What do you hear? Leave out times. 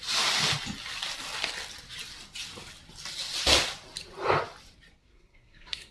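A thin plastic bag being handled, rustling and crinkling in several bursts.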